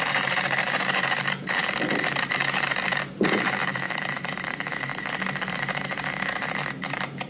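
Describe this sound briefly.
Static hiss from a Trendnet TV-IP551W IP camera's microphone feed, played through a laptop's speakers.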